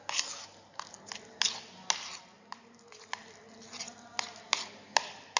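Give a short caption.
Metal spoon stirring and working a thick mashed-potato mixture in a bowl, the spoon knocking and scraping against the bowl in quick, irregular clicks.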